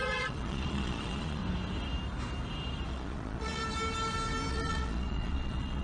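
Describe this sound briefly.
Steady rumble of highway traffic with car horns honking.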